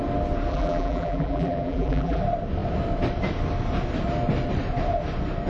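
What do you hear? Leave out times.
London Underground 1992 Stock Central Line train running along the track, heard from inside the car.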